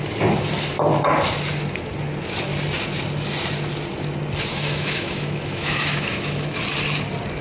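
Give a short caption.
Disposable plastic food gloves crinkling and rustling as hands pick up and lay noodles, herbs and meat into a bowl, in uneven swells.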